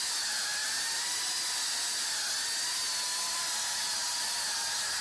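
GEPRC Cinelog cinewhoop FPV drone's brushless motors and ducted propellers, a loud steady whine over a hiss, the pitch wavering slightly up and down as it flies.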